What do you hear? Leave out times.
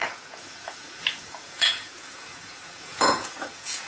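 Wooden spoon stirring minced chicken and tomato purée in a stainless steel pan, with irregular scrapes and knocks against the pan's metal sides and bottom.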